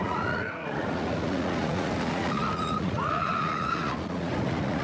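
Expedition Everest roller coaster train running along its track with a steady rumble and clatter. Riders scream over it, a short cry and then a longer held scream about three seconds in.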